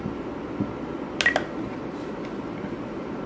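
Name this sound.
radio transmitter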